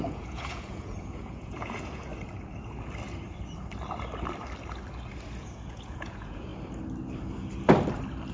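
Kayak paddle strokes dipping and splashing in lake water, with wind on the microphone. A single sharp knock about seven and a half seconds in is the loudest sound.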